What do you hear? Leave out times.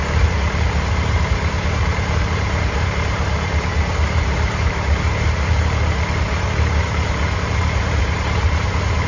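2006 Kawasaki Zephyr 1100's air-cooled inline-four engine idling steadily.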